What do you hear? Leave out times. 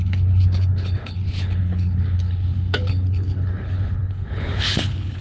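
Scattered light metallic clinks and taps of hands and tools working on an engine's timing belt and cam sprockets.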